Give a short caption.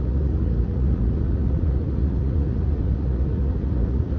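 Steady low cabin roar inside an Airbus A319-132 in flight on approach: engine noise from its IAE V2500 engines and airflow over the extended flaps.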